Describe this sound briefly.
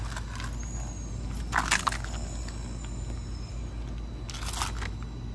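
Footsteps crunching on loose gravel.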